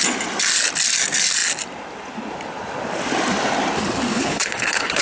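Die-cast toy car pushed by hand over loose gravel, its wheels and the stones crunching in a few bursts during the first two seconds. A steady outdoor hiss follows, with a few short clicks near the end.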